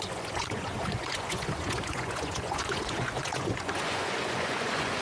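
Water rushing and splashing along the hull of a sailing catamaran moving under sail, with no engine running. It comes as many quick small splashes at first, then settles into a steadier hiss about four seconds in.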